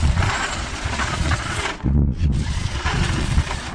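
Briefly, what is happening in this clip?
Remote-control toy Ferrari Enzo's small electric motor and gears whirring as it drives, cutting out briefly several times as it stops and starts again.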